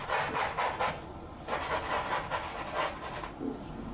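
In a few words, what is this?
paintbrush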